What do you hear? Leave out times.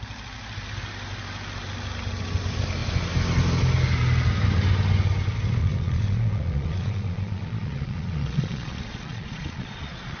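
A motor vehicle passes.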